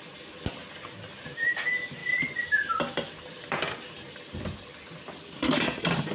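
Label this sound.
pressure cooker lid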